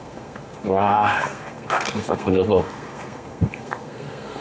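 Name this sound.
tableware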